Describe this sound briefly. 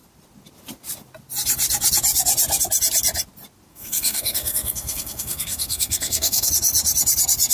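Kai Shun chef knife's blade stroked rapidly back and forth across a wet King 6000 whetstone, a faint, fast, even scraping as the edge is polished. The strokes stop briefly a few times.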